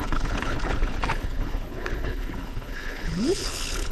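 Mountain bike rolling fast over a rocky dirt trail: tyres crunching over stones, with a rapid, uneven run of knocks and rattles from the bike over a steady low rumble.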